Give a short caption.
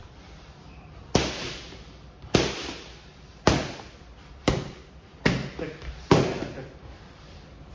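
Boxing gloves striking focus mitts: a series of sharp, loud smacks, first in quick combinations of two or three.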